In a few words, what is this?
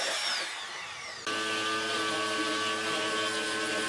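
compressed air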